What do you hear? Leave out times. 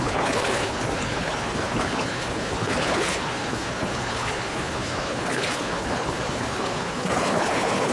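Shallow stream running steadily over rocks.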